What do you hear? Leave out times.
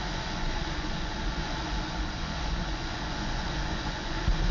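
Husqvarna SM510R supermoto's single-cylinder four-stroke engine running steadily as the bike rides along a paved road, with wind and road noise mixed in.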